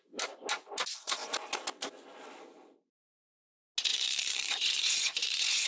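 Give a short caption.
Small magnetic balls clicking as strips of them are snapped together.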